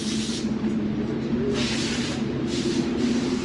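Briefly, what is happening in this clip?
A steady mechanical hum of running machinery, broken by three bursts of hissing.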